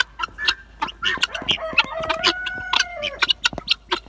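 Guinea fowl chattering in quick, irregular clicks, with one longer drawn-out call starting about one and a half seconds in.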